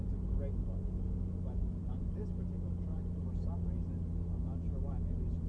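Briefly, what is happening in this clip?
Toyota Supra A90's turbocharged 3.0-litre inline-six running at low revs as the car rolls slowly, heard from inside the cabin.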